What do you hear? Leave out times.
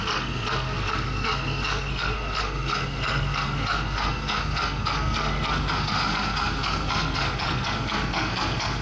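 Narrow-gauge steam locomotive pulling away, its exhaust beats starting slow and quickening steadily as it gathers speed.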